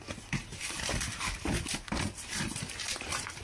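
Sarees rustling and crinkling as they are handled and unfolded, with scattered light clicks and a firmer knock about two seconds in.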